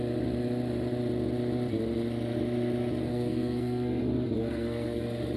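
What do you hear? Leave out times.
Grand Prix racing motorcycle engine running on a rear paddock stand, warming up with the revs held steady.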